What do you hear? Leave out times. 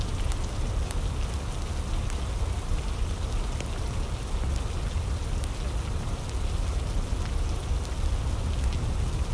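Steady rain ambience, a dense hiss of rain falling on a surface.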